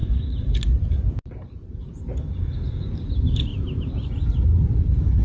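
Wind rumbling on the microphone, dropping out briefly about a second in, with a few short bird chirps about three and a half seconds in.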